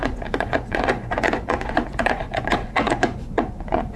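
Irregular plastic clicking and ticking, several times a second, as the visor pivot plate on an HJC V90 motorcycle helmet is turned by hand to tighten its screw.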